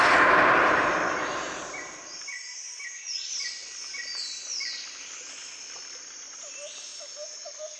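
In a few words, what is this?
jungle ambience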